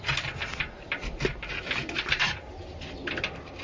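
A bird calling, over many short scattered clicks and rustles.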